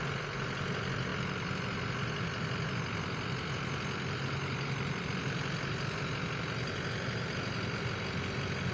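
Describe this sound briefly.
Ford 6.0L Power Stroke V8 turbo-diesel in a 2005 F-350, idling steadily.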